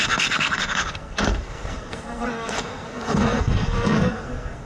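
Honey bees buzzing around an opened hive, one flying close enough to give a wavering wing drone. A single sharp knock comes about one and a half seconds in.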